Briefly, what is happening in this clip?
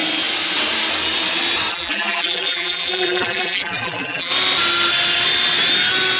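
Handheld cordless drill running continuously under load against a skid steer's axle hub, its pitch shifting a few times.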